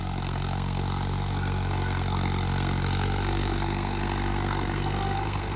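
Mahindra Arjun 605 DI tractor's diesel engine running steadily under load while it pulls a cultivator and wooden leveling plank through tilled soil.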